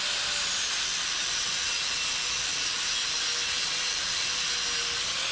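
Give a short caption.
Angle grinder grinding down a fresh weld on a steel exhaust pipe: a loud, steady grinding hiss with the motor's whine dipping and rising as it bears on the metal.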